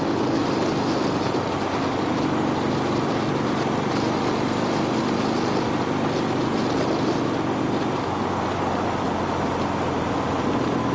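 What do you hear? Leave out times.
Vehicle engine running steadily while driving along a road, its note wavering slightly with speed, under a constant rush of wind and road noise.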